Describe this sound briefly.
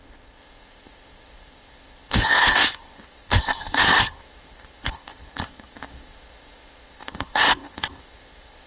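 Dog barking right at the microphone in short, loud clusters, typical of a hunting dog giving tongue on the trail of wild boar.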